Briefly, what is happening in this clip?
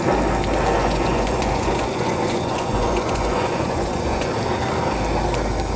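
Handheld gas blowtorch fitted with a Searzall attachment, running with a steady rushing noise over steaks sizzling in a hot cast iron skillet.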